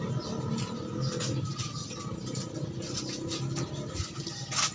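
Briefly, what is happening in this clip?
Soft scattered clicks and rustles of hands handling thin wires and a soldering iron.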